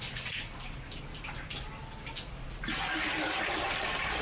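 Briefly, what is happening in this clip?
Water poured from a bucket into a plastic drum.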